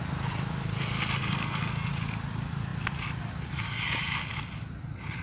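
Rustling and scraping in dry leaf litter as monkeys move about, in two spells of about a second each, with a sharp click just after the first, over a steady low hum.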